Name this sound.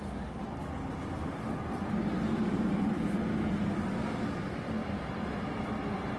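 machinery hum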